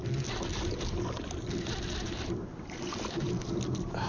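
Wind rumbling on the microphone, with scattered clicks and rustles of handling as a hooked bass is reeled in.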